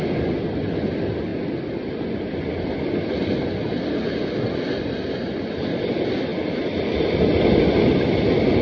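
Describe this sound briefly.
Steady rush of wind buffeting the microphone over sea surf washing against rocks, swelling and easing slowly.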